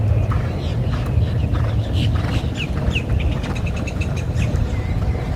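Birds calling faintly in the background: a few short chirps, then a quick trill about three and a half seconds in. A low, steady background rumble runs underneath.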